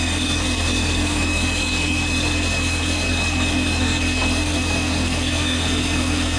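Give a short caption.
A motor-driven shop machine running with a steady hum and a thin high whine.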